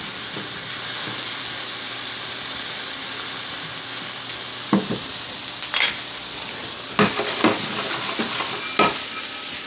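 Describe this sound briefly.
Mushrooms sizzling steadily in a hot sauté pan as they caramelise while being stirred.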